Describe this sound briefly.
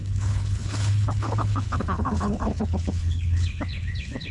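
Chickens clucking as they forage, with crackly scratching and rustling in dry leaves.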